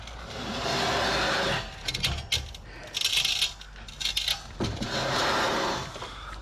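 Long galvanised steel angle lintel scraping over the brickwork as it is pushed into its seating, in about three rough, grating pushes of roughly a second each with metallic clinks between them.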